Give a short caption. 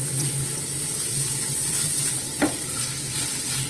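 Chicken pieces sizzling in a frying pan while a silicone spatula stirs and presses them, cooking off the chicken's own water.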